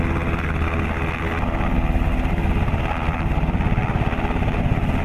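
H-60 Black Hawk-type military helicopter hovering close by: a steady, fast chop of the rotor blades over the engine noise.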